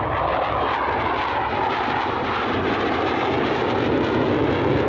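Saab JAS 39C Gripen fighter jet flying a low display pass: loud, steady jet noise from its single Volvo RM12 turbofan, with a crackle in the high end.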